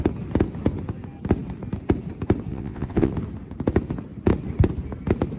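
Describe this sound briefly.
Fireworks display.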